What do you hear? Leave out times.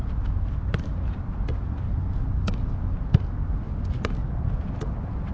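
A soccer ball being juggled in a foot–knee–head–knee–foot sequence.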